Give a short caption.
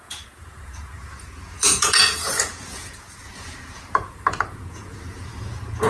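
Glass canning jars and metal utensils clinking and knocking while hot jelly is filled into the jars.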